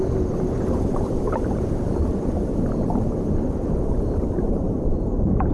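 Ocean water ambience: a constant low rumble of moving water with small gurgles and lapping splashes.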